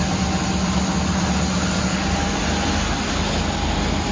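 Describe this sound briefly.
Sea Ray 360 Sundancer cruiser running under way: a steady engine drone over the rush of its wake and wind.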